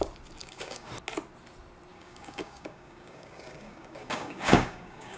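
A box being unpacked by hand: scattered light clicks and taps, then a louder scraping noise lasting about half a second near the end.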